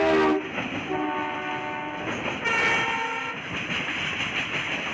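Indian Railways train horn sounding three times, the first blast the loudest, over the steady rumble and clatter of the coaches running on the rails, heard through an open coach door.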